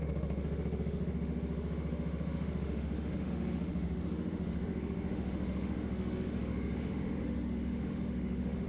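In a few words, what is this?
motorcycle engine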